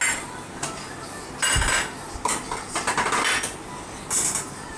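Metal spoon clinking and scraping against metal bowls in a string of short, separate strokes, the longest and loudest about two seconds in.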